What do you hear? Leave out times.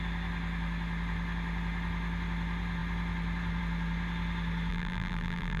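Ultra4 buggy's cammed 6.0-litre LQ9 V8, breathing through a single 3-inch DynoMax Race Bullet exhaust, running just after its first-ever start.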